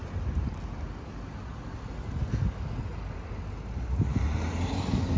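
Road traffic on a residential street: cars driving past, with one passing close and louder near the end.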